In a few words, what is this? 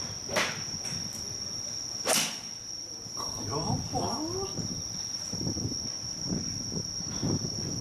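golf club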